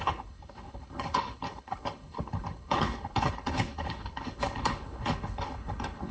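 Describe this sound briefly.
Irregular light clicks and taps of low-voltage wires being fitted and fastened in the plastic 24 V terminal block of an Orbit b-hyve sprinkler controller.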